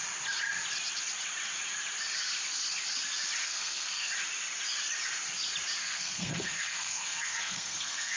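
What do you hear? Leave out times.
Wild ambience.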